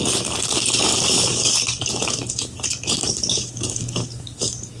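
Zip-top plastic bag of googly eyes crinkling as it is handled, with small clicks and rattles; busiest in the first couple of seconds, then a few faint ticks.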